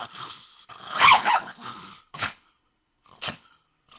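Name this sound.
dog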